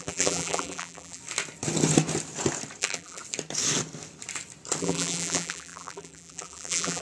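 Plastic scoop stirring and turning gritty potting mix in a plastic basin: scraping, crunching rustles in irregular strokes, roughly one a second.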